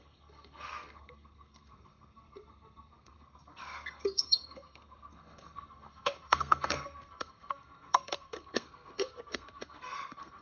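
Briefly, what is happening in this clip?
Baby monkeys suckling from plastic milk bottles: scattered sharp clicks and smacks.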